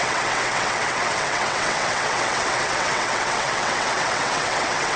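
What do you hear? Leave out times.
Small forest waterfall cascading over boulders: a steady rush of water.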